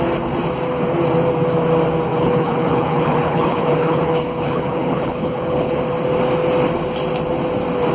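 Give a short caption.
Scania K280 city bus with a DC09 five-cylinder diesel, heard from inside the passenger cabin while driving: a steady engine and road hum with a held whine.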